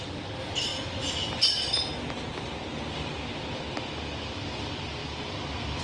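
Steel mixing bowl clinking a few times in the first two seconds as marinated meat pieces are picked out of it, over a steady low background rumble.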